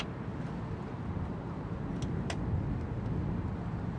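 Steady low outdoor rumble, with two short sharp clicks: one just after the start and one about two and a half seconds in.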